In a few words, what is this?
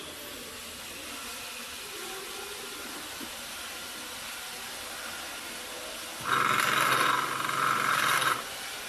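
filling machine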